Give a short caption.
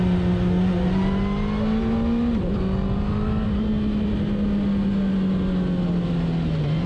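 2002 Suzuki GSX-R1000 K2's inline-four engine under way on the road.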